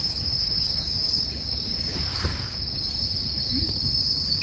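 A faint, steady, high-pitched insect chorus that runs on without a break.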